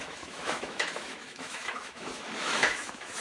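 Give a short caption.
Irregular rustling and scraping of nylon backpack fabric and a stuffed shelter being pushed down into the bottom of the pack, with a few sharper swishes.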